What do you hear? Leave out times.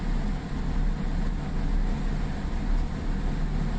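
Cabin noise of a Boeing 787-8 taxiing after landing: a steady low rumble with a faint constant hum.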